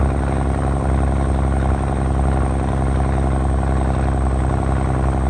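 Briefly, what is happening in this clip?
Heavy military truck's diesel engine running steadily under load as the M35A2 deuce-and-a-half pushes through deep flood water. A thin high whine runs over the engine throughout.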